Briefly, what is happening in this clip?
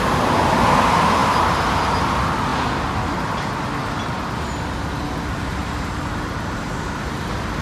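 Road traffic going by: a steady rush of tyres and engines that swells and fades as cars pass, several times over.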